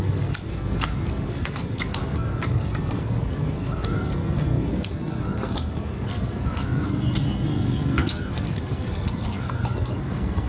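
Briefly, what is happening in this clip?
Close-up mouth sounds of chewing a mouthful of food, many small wet clicks and smacks.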